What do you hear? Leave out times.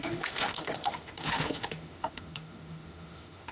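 Hands squishing and poking slime, making sticky wet clicks and pops.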